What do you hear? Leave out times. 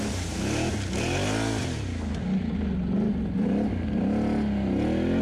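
Can-Am Outlander 850 XMR ATV's V-twin engine revving up and down again and again under load as it is ridden through mud.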